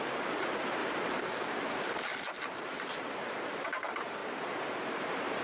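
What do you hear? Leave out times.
An onion cut with a knife on a wooden cutting board and its dry, papery skin peeled off by hand: scattered sharp taps and short crackles over a steady rushing background noise.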